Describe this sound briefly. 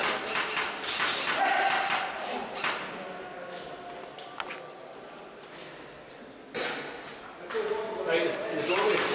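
Airsoft guns firing in quick bursts of sharp cracks.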